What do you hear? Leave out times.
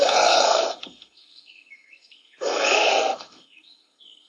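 Anteater calling.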